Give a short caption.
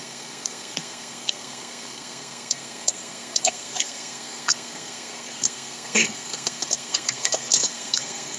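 Computer keyboard keystrokes.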